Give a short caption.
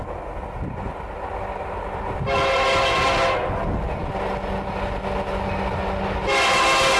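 Union Pacific freight locomotive horn sounding for a grade crossing.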